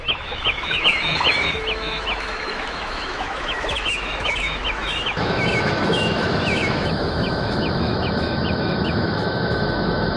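Birdsong: many short, quickly repeated calls. About four and a half seconds in, a steady rushing hiss with a thin high tone comes in under them, and the calls stop a couple of seconds later.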